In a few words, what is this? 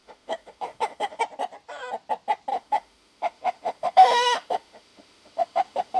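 chicken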